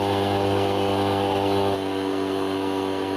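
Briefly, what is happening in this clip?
A few clicks and short beeps while the pump is connected.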